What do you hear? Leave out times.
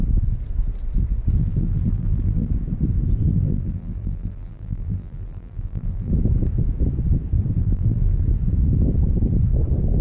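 Wind buffeting the camera microphone.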